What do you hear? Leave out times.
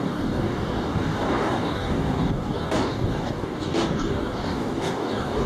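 Passenger train running, heard from inside a carriage at the window: a steady rumble of wheels and running noise.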